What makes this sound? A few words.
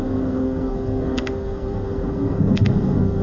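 laundry machine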